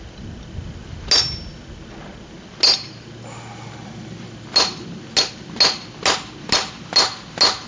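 Hammer blows on a hammer-type crimping tool, metal on metal with a bright clink, crimping an end connector onto 6 gauge battery wire. Two spaced strikes, then a quick even run of about nine, roughly two a second.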